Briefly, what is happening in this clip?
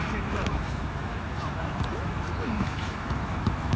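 Outdoor basketball court ambience: faint voices of players and scattered short knocks of a basketball bouncing on the court and of footsteps.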